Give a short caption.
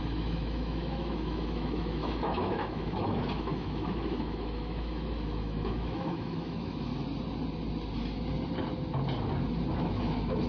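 SANY SY225 hydraulic excavator's diesel engine running steadily under load, with four loud bursts of clattering rock as the bucket tips blasted stone into a steel dump-truck body and scrapes into the rock pile.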